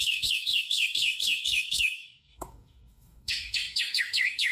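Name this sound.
myna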